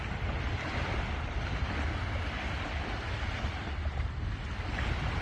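Small sea waves washing onto a sandy shore, with wind buffeting the microphone as a steady low rumble.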